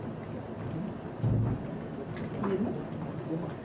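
Steady hiss of hall room tone picked up through the microphones, with a soft low thump about one and a half seconds in and a few faint, brief vocal sounds near the middle.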